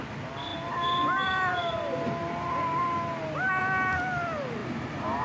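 Cats meowing: a run of long, drawn-out meows, two of them overlapping about a second in, each sliding down in pitch at its end, with a shorter wavering one near the end.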